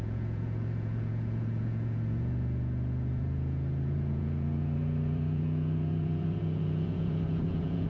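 Turbocharged GMC Sierra pickup engine pulling under acceleration, heard from inside the cab, its pitch climbing steadily for the whole run and dropping sharply near the end.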